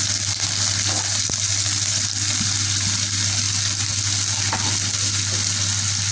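Chopped onion, green chilli and ginger sizzling in hot oil in a kadai: a steady frying hiss, with a low hum underneath and a faint tap about a second in.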